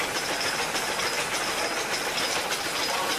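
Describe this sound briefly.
Large vertical four-cylinder stationary gas engine running steadily, a continuous mechanical clatter.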